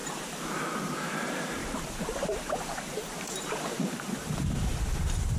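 Creek water sloshing and swishing around the angler as he wades the stream; a low rumble comes in about two-thirds of the way through and is loudest near the end.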